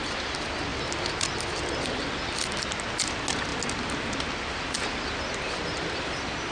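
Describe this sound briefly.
Bushcraft neck knife power-cutting into wood in a full-hand grip.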